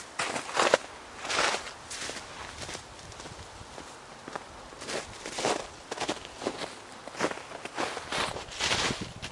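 Footsteps on thin snow over dry fallen leaves: a crunch with each step, at an uneven walking pace.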